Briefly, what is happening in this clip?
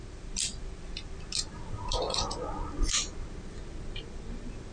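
Small sharp clicks of metal tweezers working on a Samsung Galaxy S10's internal parts, clicking against components and connectors at irregular intervals.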